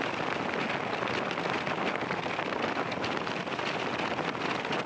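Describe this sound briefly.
Steady rushing wind and road noise from a vehicle driving along a road, even throughout, with no engine note or other event standing out.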